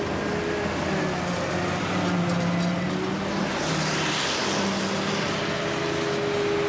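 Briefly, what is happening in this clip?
Claas Jaguar self-propelled forage harvester working in grass, its engine and chopper giving a loud steady drone, with the tractor pulling the trailer alongside running too.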